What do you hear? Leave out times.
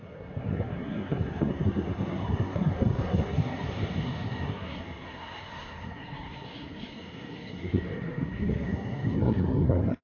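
Cessna Grand Caravan's single Pratt & Whitney PT6A turboprop running as the plane taxis.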